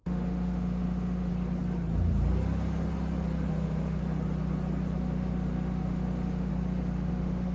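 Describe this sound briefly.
Generac Guardian Series standby generator running steadily with a low hum.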